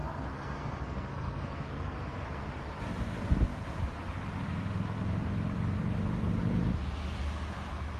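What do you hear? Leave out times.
Road traffic: vehicle engines running and passing, with a steady engine hum for the first part and a few louder vehicles swelling past.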